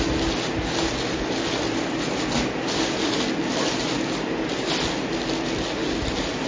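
Rustling and handling of folded saris as they are pulled from a stacked pile, in irregular scuffs and crackles. A steady low hum runs underneath.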